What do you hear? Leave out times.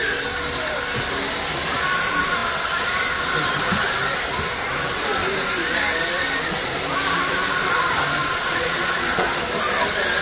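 Several radio-controlled cars' electric motors whining as they race on a dirt oval, many high-pitched tones overlapping and rising and falling as the cars speed up on the straights and slow into the turns.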